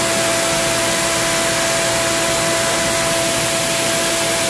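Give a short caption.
Fanuc Robodrill Alpha D21MiA5 CNC drill and tap center running under power: a steady hiss with a steady whine over it.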